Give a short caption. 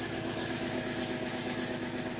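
Ford Mustang GT's Coyote 5.0 V8, straight-piped through long-tube headers, a Corsa X-pipe and a muffler delete, idling steadily after a cold start with a loud, even exhaust pulse.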